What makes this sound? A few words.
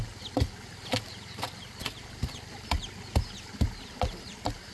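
tamping stick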